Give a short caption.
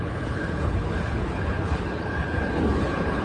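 Interior running noise of the Kintetsu Aoniyoshi express train at speed: a steady rumble of wheels on rail with scattered clacks over rail joints.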